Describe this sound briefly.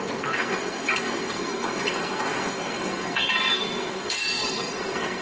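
Sledgehammer blows striking an H13 hot cut top tool held on a red-hot claw-hammer head on the anvil, hot-cutting the split between the claws; each blow rings sharply.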